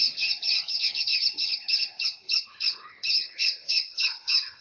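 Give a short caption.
Grey francolin chicks peeping.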